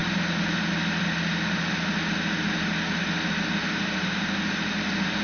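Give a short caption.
Light-aircraft piston engine and propeller droning steadily in flight, with wind rushing over a wing-mounted camera.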